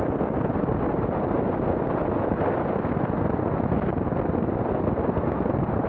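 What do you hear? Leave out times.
Wind rushing over the microphone of a camera on a motorcycle riding a gravel forest track, with road and engine noise blended underneath. The noise holds steady.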